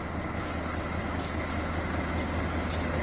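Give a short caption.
GE CC203 diesel-electric locomotive hauling a passenger train out of a station.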